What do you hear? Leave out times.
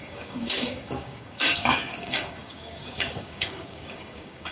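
Wet mouth smacks and chewing of someone eating rohu fish curry and rice by hand, with soft squelches of fingers in the curried rice.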